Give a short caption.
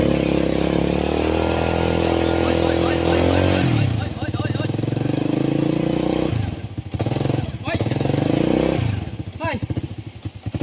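Small step-through motorcycle engine working hard up a steep dirt slope, growing steadily louder as it approaches.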